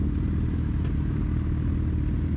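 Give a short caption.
Suzuki GSX-R1000 K8 inline-four with a decatted aftermarket twin exhaust idling at a standstill, with other sportbikes nearby briefly revving a couple of times.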